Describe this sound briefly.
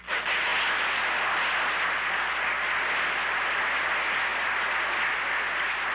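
Studio audience applauding.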